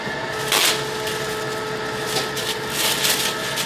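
A clear plastic sheet rustling and crinkling as it is spread over rows of bread-dough balls to cover them. There is one sharp, loud rustle just under a second in, then several softer ones, over a steady faint electrical hum.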